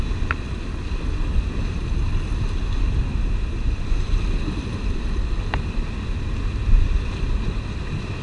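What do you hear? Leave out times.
Wind noise on the microphone over the steady wash of sea surf against rocks, with three faint ticks scattered through.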